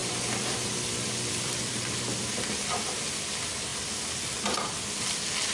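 Steady sizzle of shredded cabbage and smoked herring frying in olive oil in a wide stainless steel pan, with a few light spoon scrapes against the pan in the second half as the stirring begins.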